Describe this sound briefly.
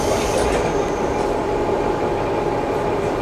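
Interior sound of a JR KiHa 11-100 diesel railcar: its diesel engine running steadily under a continuous cabin rumble.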